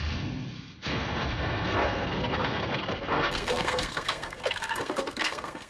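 Bundled hand grenades going off as a demolition bomb: a sudden loud blast about a second in, followed by a few seconds of crackling, clattering debris and breaking glass.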